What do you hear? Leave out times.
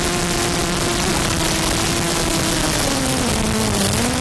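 Zabo 250 quadcopter's motors and 5x4 carbon fiber props whining steadily under a loud hiss, heard from on board the aircraft.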